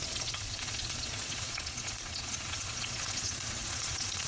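Diced onion dropped into hot frying oil and melted butter in a frying pan, sizzling steadily with many small crackles.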